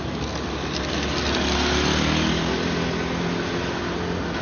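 Small motor scooter engine passing close by, growing louder to a peak about two seconds in and then fading as it rides away, over general street noise.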